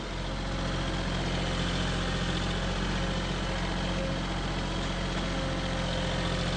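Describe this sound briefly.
Compact diesel tractor engine running at a steady speed.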